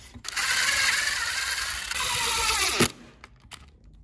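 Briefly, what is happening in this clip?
Cordless circular saw motor: a short run that winds down in pitch.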